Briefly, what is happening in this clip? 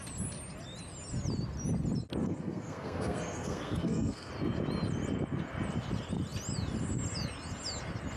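Outdoor ambience: an uneven low rumble with many small birds chirping over it.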